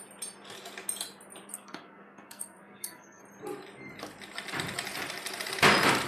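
NAAZ domestic sewing machine stitching cotton fabric. It starts up about four seconds in after a few faint handling clicks, and is loudest near the end.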